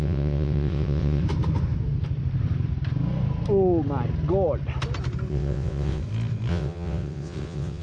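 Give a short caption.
Dirt bike engine running at low speed.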